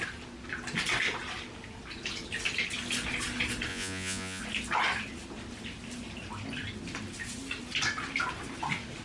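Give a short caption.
A small dog being bathed in a tub: short, irregular whines and whimpers from the unhappy dog, over water sloshing and splashing as hands scrub its wet coat.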